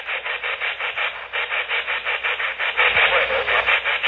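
Spirit box sweeping rapidly through radio stations: a choppy run of static pulses, about eight or nine a second, getting a little louder about three seconds in.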